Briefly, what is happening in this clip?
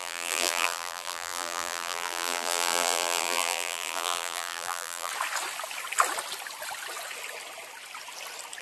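Ocean waves washing in and running back off the shore.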